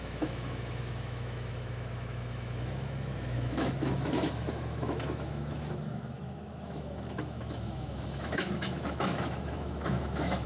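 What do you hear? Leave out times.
SANY SY350 crawler excavator's diesel engine running steadily while it digs, its note shifting as the hydraulics take load.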